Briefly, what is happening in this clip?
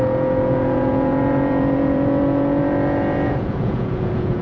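Lotus Evora's 3.5-litre V6, with an aftermarket PbRacing exhaust and carbon-fibre cold-air intake, heard from inside the cabin while accelerating hard. The engine note rises in pitch over several pulls and drops between them.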